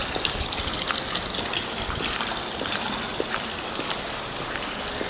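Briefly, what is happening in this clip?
Steady trickle and splash of running water, with faint scattered clicks.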